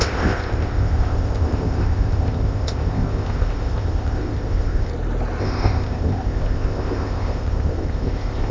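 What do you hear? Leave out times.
Small outboard motor running steadily at trolling speed, a steady low hum, with water washing around the hull and wind on the microphone.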